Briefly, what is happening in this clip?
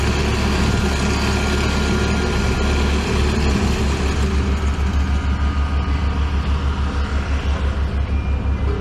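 Diesel engine of an asphalt paver running steadily at close range, a loud low hum.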